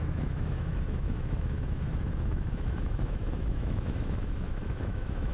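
Kawasaki Vulcan cruiser motorcycle running steadily at road speed, its engine rumble mixed with heavy wind buffeting on the handlebar-mounted camera's microphone.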